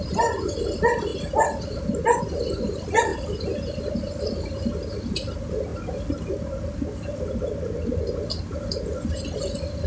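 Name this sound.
water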